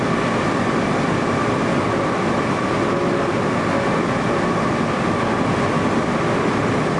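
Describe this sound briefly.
Fruit-juice processing line running: the steady, unchanging noise of electric motors and pumps, with a constant high whine over it.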